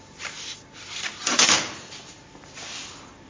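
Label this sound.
steel rule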